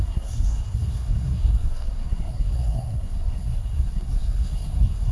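Outdoor garden ambience: a steady low rumble on the microphone, with faint scattered bird chirps and a thin, steady high-pitched drone.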